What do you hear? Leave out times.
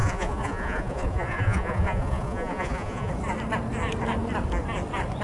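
Waterbirds calling on a lake: many short, quick calls overlapping, with a couple of longer held notes, over a steady low rumble.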